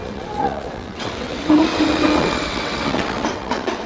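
Electric rebar bending machine working a long steel reinforcing bar: metal scraping and clanking against the bending disc and pins. There are sharp knocks about a second in and near the end, and a steady hum about halfway through.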